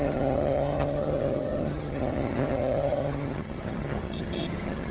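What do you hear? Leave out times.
Motorcycle engine running under way.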